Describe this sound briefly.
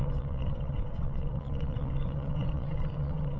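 Steady low rumble of wind buffeting a bicycle-mounted camera's microphone, mixed with tyre and road noise while riding along a street.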